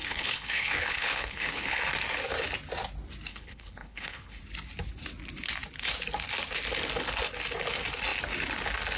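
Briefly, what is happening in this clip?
Wet reformed gym chalk being crushed and crumbled by hand in a dish of water: dense, continuous crunching and crackling, cut by a few sudden brief breaks.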